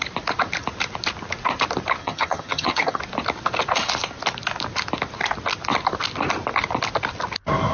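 Newborn kitten suckling milk from a nipple-tipped feeding syringe, making rapid clicking smacks, several a second, some louder than others. Near the end the clicking breaks off and a brief steady tone follows.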